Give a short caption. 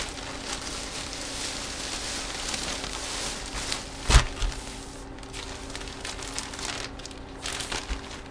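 Plastic card packaging crinkling and rustling as trading cards are handled.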